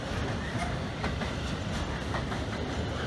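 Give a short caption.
Freight train of loaded container wagons rolling past close by, its wheels running over the rails with many short clicks.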